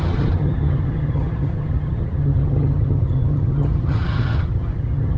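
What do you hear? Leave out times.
Tram running, heard on board: a steady low rumble of the car on the rails.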